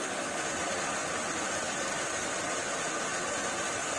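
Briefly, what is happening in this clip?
Metal lathe running steadily while its cutting tool takes a light cut along a steel shaft, a continuous even machining noise with a high hiss.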